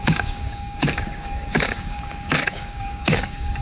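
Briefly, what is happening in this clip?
Minelab GPX 6000 metal detector playing its steady threshold hum through its speaker.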